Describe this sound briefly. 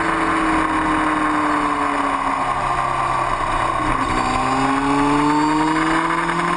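Engine of the vehicle carrying the camera, running at speed with wind and road noise.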